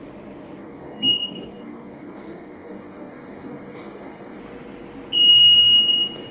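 A GE mobile X-ray unit's buzzer sounds two high single-pitch beeps over a steady faint hum: a short one about one and a half seconds in and a longer, louder one of about a second near six seconds. This is the tone that sounds while the exposure hand switch is held during an X-ray exposure.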